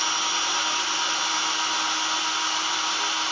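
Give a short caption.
Philips Airfryer running mid-cook, its fan giving a steady rushing noise with a faint hum.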